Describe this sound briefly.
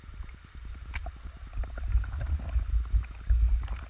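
River water sloshing and splashing against a camera held at the water's surface, with low rumbling and a few sharp knocks.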